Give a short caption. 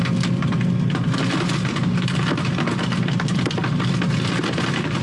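Excavator diesel engine running steadily, heard from inside the cab, with repeated cracks and snaps of wood splintering as the bucket breaks apart a standing tree trunk and stumps.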